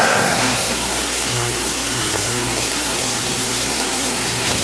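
Steady low electrical hum with faint hiss from the recording chain, with one faint click a little over two seconds in.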